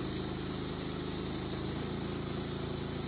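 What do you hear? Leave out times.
Portable band sawmill's gas engine running steadily under load as the band blade cuts lengthwise through a Western hemlock log, with a thin high whine above the engine.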